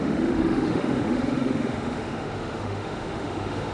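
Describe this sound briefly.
Formation of helicopters flying overhead.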